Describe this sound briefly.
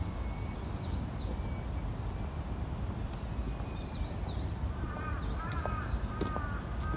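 Birds calling in a park: repeated short, high chirping calls.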